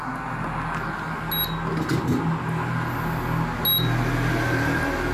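Induction cooker running with a steady hum and hiss from its cooling fan, now working after a replacement processor cleared its E0 fault. Its control-panel buzzer gives a short high beep twice, about one and a half seconds in and again about three and a half seconds in, as its buttons are pressed.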